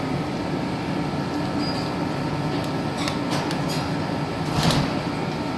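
Cockatiel clambering on a wire birdcage: a few light clicks, then a short, louder rustle about five seconds in, over a steady background hum.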